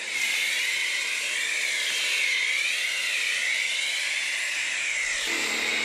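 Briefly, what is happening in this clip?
Electric pressure washer running with a foam cannon attached: a steady motor and pump hum under the hiss of the foam spray.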